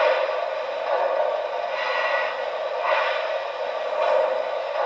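Sound system of a Lionel O-gauge Baldwin K4s model steam locomotive powering up while it stands: a steady hiss of simulated steam that starts suddenly and swells softly about once a second.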